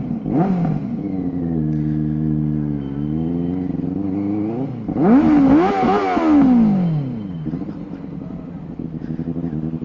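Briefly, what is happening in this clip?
Benelli 600i's inline-four engine through dual SC Project slip-on exhausts, revved while the bike stands still.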